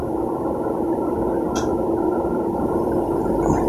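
Steady low background noise, with one faint click a little under two seconds in.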